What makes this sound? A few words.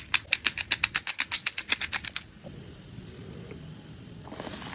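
frying food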